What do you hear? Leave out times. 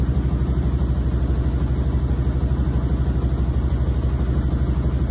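Whirlpool WTW5010LW top-loading washing machine running with a steady, loud low hum and rumble that does not let up. The owner likens the noise to a freight train, while Whirlpool's technician says it is normal for this machine.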